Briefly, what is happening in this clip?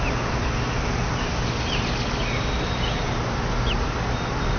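Outdoor ambience of scattered short bird chirps.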